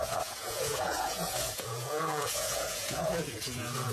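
Spotted hyenas calling in a group at a kill: a string of short cries, each rising and falling in pitch, about two a second.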